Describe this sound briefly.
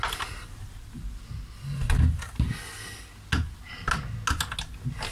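Clip tabs of a Nespresso Inissia coffee machine's black plastic housing clicking and clattering as the casing is pried apart by hand. The clicks come in dense runs with short pauses.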